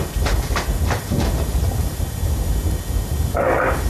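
A plastic bottle being shaken to mix vinegar with baking soda: a few light knocks in the first second and a half, then a brief hiss near the end.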